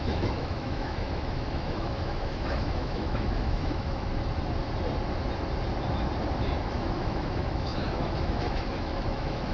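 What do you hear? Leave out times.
Steady running noise of a Kintetsu Nagoya Line commuter train heard from inside the carriage while it travels between stations: a continuous low rumble with a faint steady hum and a few scattered light clicks.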